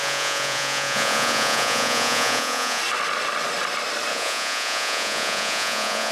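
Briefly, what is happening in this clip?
Porsche 718 Cayman GTS's naturally aspirated 4.0-litre flat-six being revved with the car stationary.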